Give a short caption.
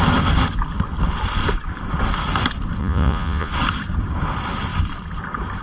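Canoe paddle strokes splashing and dripping through the water, with water lapping at the hull and wind rumbling on the microphone.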